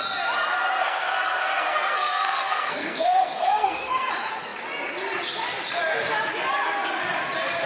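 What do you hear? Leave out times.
Game sound of a basketball game in a large gym: a ball bouncing on the hardwood floor again and again, under the indistinct shouts and chatter of players and spectators.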